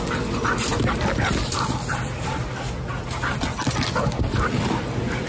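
A young shepherd–Labrador mix dog panting in short, irregular breaths, with a few soft knocks and scuffs.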